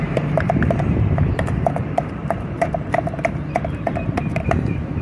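Wooden stick pounding and mashing wood apple pulp with spices in a steel tumbler: rhythmic knocks about three a second, many with a short metallic ring.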